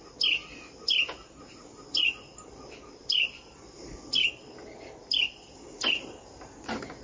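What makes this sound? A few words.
wren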